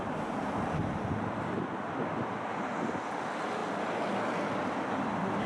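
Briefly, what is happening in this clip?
Docklands Light Railway train approaching along the track, a steady running noise mixed with the hum of surrounding traffic.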